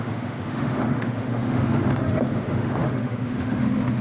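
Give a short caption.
Nissan Xterra SUV engine revving up and down as it crawls through a rocky creek and climbs out.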